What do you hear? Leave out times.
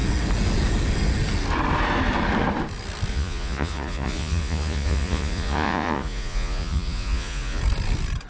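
Mountain bike running fast down a rough dirt singletrack: the freehub ratchet clicking as it coasts, chain and frame rattling over the bumps, over a steady rumble of tyres and wind.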